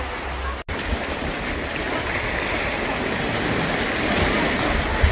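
Sea waves washing over rocks at the shore, with wind rumbling on the microphone. The sound drops out briefly about a second in at an edit, then goes on steadily.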